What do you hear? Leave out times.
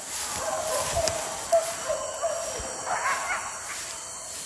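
Pack of hunting dogs on a chase, barking and yelping in quick strings of short high calls with brief pauses, faint.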